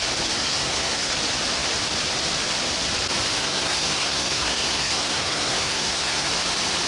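Steady, even hiss of falling water, unbroken, cutting off suddenly near the end.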